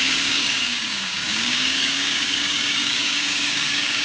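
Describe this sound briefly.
Mito BL 100 electric food processor running, its blade grinding shallots, garlic, candlenuts and ginger into a spice paste. A few light clicks as the lid is fitted.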